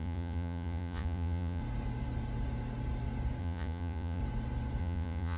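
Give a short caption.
Two TRS-80 Model I 5.25-inch Mini Disk floppy drives running during a disk backup: a steady hum of the spindle motors with scattered single ticks of the heads stepping.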